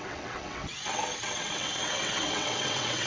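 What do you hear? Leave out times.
Cordless drill running against the metal of a car's rear window frame.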